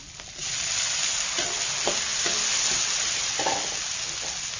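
Tomato pieces dropped into a wok of hot oil with frying shallots and green chillies: about half a second in the oil bursts into a loud sizzle that keeps going, with a few faint clicks over it.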